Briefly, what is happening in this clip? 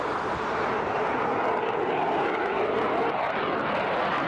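F-16 fighter jet's engine noise, loud and continuous as the jet manoeuvres overhead, its pitch sliding slowly up and down as it passes and turns.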